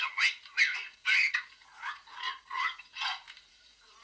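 Animal calls played from a toy talking story-set record: a run of about eight short, thin-sounding calls, roughly two a second, that stop about three and a half seconds in.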